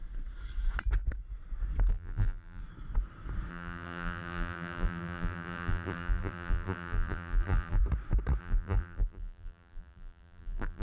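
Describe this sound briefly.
A pony galloping, heard through a camera worn by the rider: a fast, rhythmic low thudding of hoofbeats and the camera jolting, with sharp knocks and clicks throughout.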